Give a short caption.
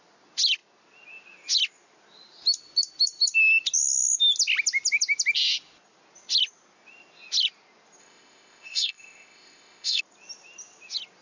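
House sparrow chirping.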